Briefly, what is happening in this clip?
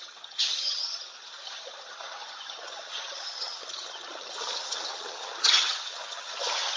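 Water sloshing and splashing as Cape buffalo wade into a shallow waterhole, with a few louder splashes.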